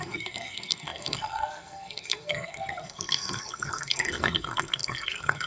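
A thin stream of water poured from a plastic bag into a clear bowl holding a little water, trickling and splashing steadily as it fills.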